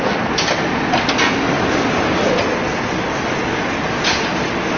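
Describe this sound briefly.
Pieces of lamb searing in a hot sauté pan: a steady, dense sizzle with a few light clicks and clatters of kitchen utensils.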